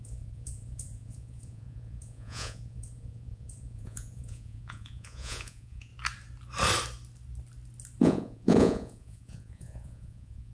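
Small handling sounds of a paintbrush and ink bottle at a work table: faint clicks and taps over a low steady hum, a short swish about six seconds in, then two loud knocks on the table about half a second apart.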